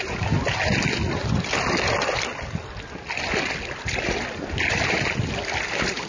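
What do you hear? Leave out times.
Irregular splashing and sloshing of river water.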